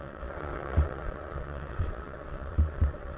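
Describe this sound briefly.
Trike ridden fast over rough grass: a continuous rushing running noise that swells and fades, broken by irregular low thumps and jolts as the wheels hit bumps.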